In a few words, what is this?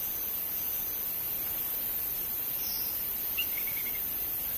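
woodpecker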